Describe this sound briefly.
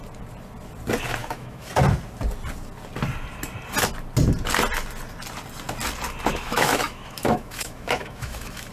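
Trading card packs and boxes being opened by hand: wrappers tearing and crinkling, with scattered light knocks and clicks.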